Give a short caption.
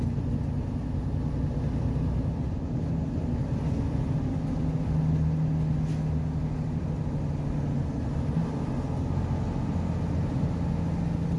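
A vehicle's engine and tyres droning steadily, heard from inside the cab while driving. A low hum in the engine note swells and fades several times.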